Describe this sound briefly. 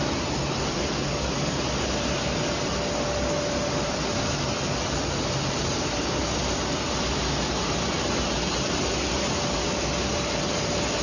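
Extrusion laminating machine running: a steady, even machine noise from its motors and turning rollers, with a constant mid-pitched whine over a low hum.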